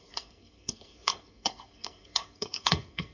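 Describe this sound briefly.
Metal spoon clicking and tapping against plastic containers while canned vegetables are spooned from one container into another.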